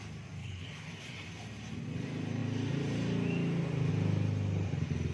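A motor vehicle engine running, a low hum that grows louder about two seconds in and stays up.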